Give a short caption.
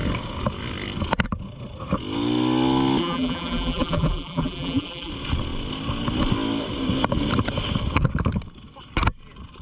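Dirt bike engine pulling hard on a rough trail.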